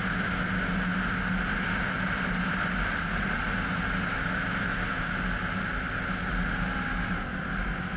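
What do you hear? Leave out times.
Can-Am Outlander ATV engine running steadily under way, a constant drone whose pitch dips slightly a couple of times.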